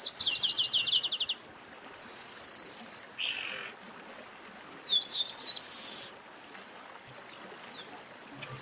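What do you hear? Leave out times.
Chestnut-capped blackbirds (garibaldi) singing.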